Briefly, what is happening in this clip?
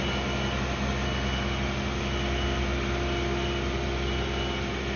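John Deere compact utility tractor's diesel engine running steadily as it drives away, slowly growing fainter.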